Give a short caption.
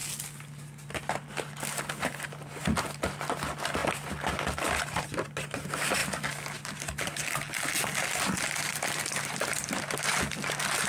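Plastic shrink-wrap being torn and crumpled off a hobby box of trading cards, crinkling unevenly with scattered knocks as the box is opened and its packs handled. A faint steady low hum runs underneath.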